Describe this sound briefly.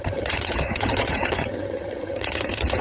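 Stick (arc) welding on steel tube: the electrode's arc crackles and sizzles in many short bursts, repeatedly struck and broken.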